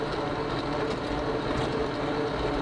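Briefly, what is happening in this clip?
A mortar mixer's motor running steadily: a constant hum with a high whine above it, and a few faint clicks.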